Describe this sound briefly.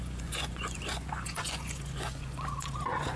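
People chewing and crunching raw green vegetable stalks and papaya salad close to the microphone: many short, crisp crunches and mouth clicks, over a steady low hum.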